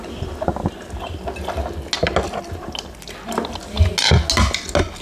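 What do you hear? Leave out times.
Two people eating spicy instant noodles: slurping and chewing, with fork and chopsticks clicking on the metal tray and bowl.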